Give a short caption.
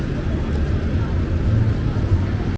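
City traffic ambience: a steady low rumble of road vehicles, with people talking nearby.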